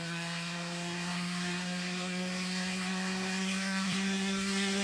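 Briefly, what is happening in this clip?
3D-printed Halbach-array brushless motor driving a two-blade propeller on a thrust stand, powered from a 6-cell battery: a steady pitched whine with many overtones.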